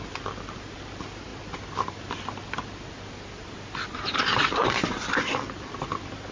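Glossy pages of an album photobook being turned and pressed flat by hand: a rustling paper swish a little past halfway through, with a few faint paper taps before and after.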